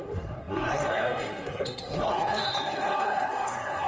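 Volleyball players shouting and calling during a rally in an echoing gymnasium, with a few dull thuds of the ball being played.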